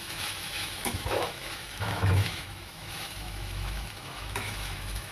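Cabbage and soya chunks frying in a pan with a quiet, steady sizzle, and a few knocks and scrapes as the pan is stirred, the loudest a little over two seconds in.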